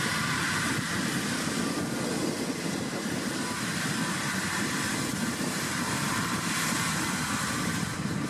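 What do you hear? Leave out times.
McCormick MC135 tractor's six-cylinder diesel engine running steadily under load as it pulls a cultivator through stubble, with a faint high whine over the engine note.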